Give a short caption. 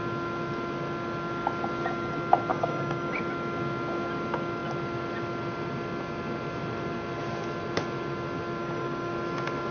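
Steady hum of an egg incubator, with a few short squeaky peeps and light clicks from an Embden gosling hatching out of its shell.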